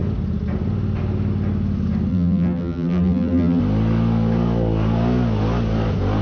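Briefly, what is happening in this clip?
ATV engine running low.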